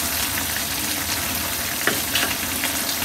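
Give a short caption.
Diced potatoes and turnips sizzling gently in a nonstick frying pan while a wooden spoon stirs them, with occasional soft scrapes and sharper taps of the spoon against the pan.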